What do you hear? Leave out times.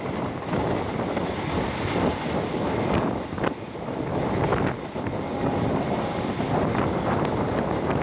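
Passenger train running along the line, heard from an open carriage window: a steady loud rush and rumble of wheels on rails and moving air, with an occasional sharp knock from the track.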